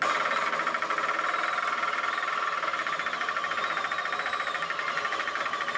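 Winch starting suddenly and running with a fast, even rattle as it draws a heavy English war bow down against a hanging spring scale toward full draw, the load climbing past 200 pounds.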